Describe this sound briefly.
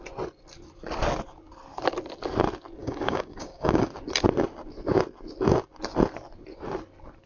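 Ice chunks coated in pink powder being bitten and crunched between the teeth close to the microphone.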